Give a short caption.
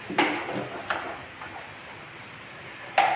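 A handful of sharp knocks and taps, five or so spread out, the first the loudest, over a steady low hiss: a hot glue gun and hands bumping the wall while a paper cutout is pressed on and glued.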